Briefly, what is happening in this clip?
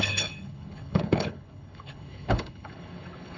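A minivan's power liftgate motor running, with a quick run of high warning beeps.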